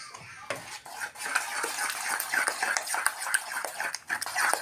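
Metal spoon stirring and scraping a thick flour-and-water batter in a metal bowl: a quick, busy run of clinks and scrapes that starts about a second in.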